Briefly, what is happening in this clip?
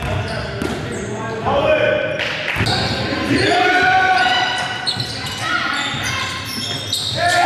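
Basketball dribbled on a hardwood gym floor, with players' voices calling out over the bounces. The sound echoes around a large gym.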